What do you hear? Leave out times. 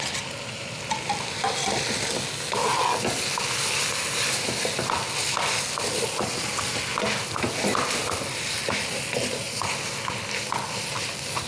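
Chef's knife dicing tomatoes on a cutting board: a long run of sharp, irregular knocks of the blade on the board, over a steady sizzle of chicken frying in a pot.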